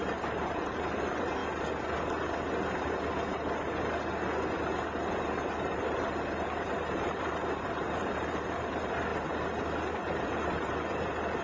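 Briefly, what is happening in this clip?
Borewell drilling rig's heavy engine running steadily, a loud, constant machine noise with no breaks.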